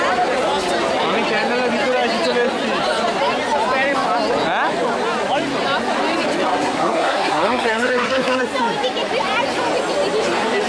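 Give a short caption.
Crowd chatter: many people talking at once, overlapping voices with no single speaker standing out, at a steady level.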